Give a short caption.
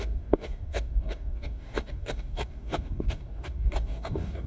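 Large kitchen knife chopping red chillies on a wooden cutting board.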